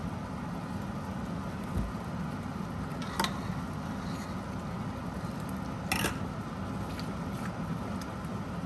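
Steady low kitchen hum with a few sharp clinks of a utensil on cookware. The two loudest come about three and five and a half seconds in.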